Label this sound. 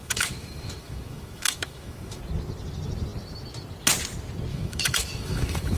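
rifle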